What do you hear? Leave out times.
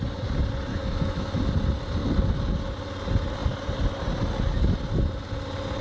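2002 BMW F 650 GS Dakar's single-cylinder engine running steadily at low speed on a rough dirt trail, with irregular knocks and rattles from the bike going over the bumps.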